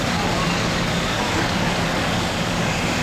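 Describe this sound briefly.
Taiwan Railways EMU600-series electric multiple unit rolling slowly into the platform on arrival: a steady low hum with a few faint high squeals.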